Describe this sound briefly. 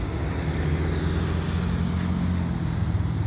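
Steady low rumble and hum of vehicle traffic.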